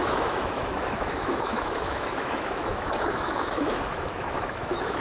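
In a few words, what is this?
waves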